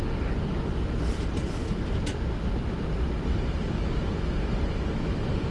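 Steady rumble of air and engine noise on a Boeing 737-800 flight deck in flight on approach, with a few short clicks about one and a half seconds in.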